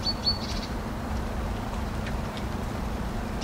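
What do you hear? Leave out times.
A small bird chirping.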